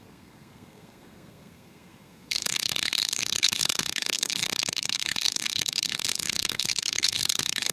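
Plastic LEGO bricks rattling and clicking rapidly and continuously, starting suddenly about two and a half seconds in and cutting off abruptly at the end.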